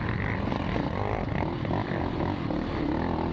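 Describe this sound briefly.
KTM 450 XC race quad's single-cylinder engine running hard, revving up and down as the throttle opens and closes over rough dirt.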